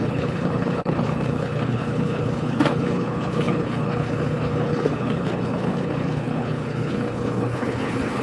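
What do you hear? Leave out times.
Metal lathe running steadily with a honing stone held against the spinning workpiece, lubricated with honing oil.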